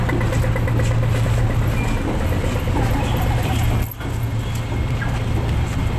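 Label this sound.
crossing signal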